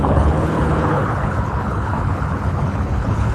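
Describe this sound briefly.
A 2018 Subaru Outback's engine running at low speed as the car crawls over uneven gravel, with its tyres crunching on loose stones.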